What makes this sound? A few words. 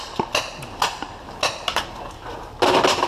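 paintballs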